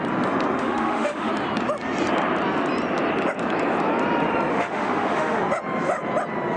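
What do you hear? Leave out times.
BAE Hawk T1 jets of the Red Arrows flying past in formation.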